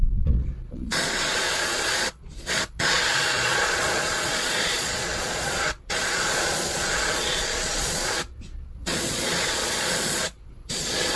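Airbrush spraying aluminium primer: a steady hiss that starts about a second in and runs in long stretches, cut off briefly four times as the trigger is released.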